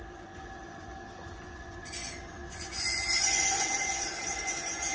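Knife-sharpening machine running with a steady hum, then a knife blade ground dry on the 160-grit wheel: a short scrape about two seconds in, and from about three seconds a louder, steady grinding of steel on the wheel with a high whine.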